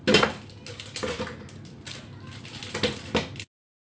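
Crinkling plastic wrapper of an Oreo cookie package being handled and pulled open, in several short crackly bursts, before the sound cuts off abruptly near the end.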